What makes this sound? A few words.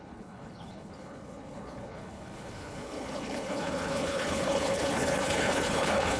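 car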